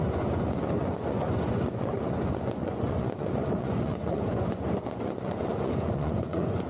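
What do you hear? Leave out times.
Motorcycle riding through traffic: a steady rumble of engine and wind on the bike-mounted camera's microphone.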